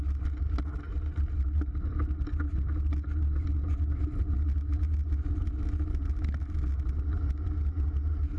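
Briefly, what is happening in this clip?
Riding noise of a mountain bike on a dirt trail, heard from a GoPro strapped to the rider's chest: a loud, steady rumble of wind buffeting the camera and knobby tyres rolling over dirt.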